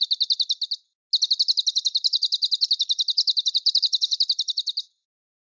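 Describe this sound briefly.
Crested jay (cililin) calling: two long, fast, high-pitched rattling trills.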